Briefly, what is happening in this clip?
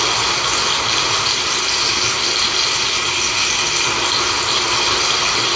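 Water running steadily from a tap into a sink: an even, unbroken hiss of splashing water with little low rumble.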